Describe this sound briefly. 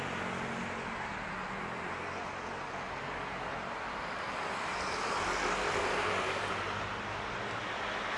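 A motor vehicle drives past close by over steady street noise.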